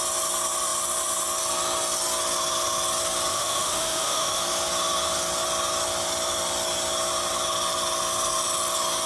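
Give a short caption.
Pressure washer running steadily with a foam cannon spraying: a constant motor-and-pump whine over the hiss of the foam spray.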